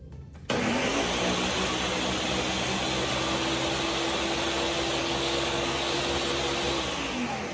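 Countertop blender motor starting abruptly about half a second in and running steadily at full speed, pureeing watermelon chunks into liquid for agua de sandía. It winds down with a falling pitch near the end, with a sharp click just before it stops.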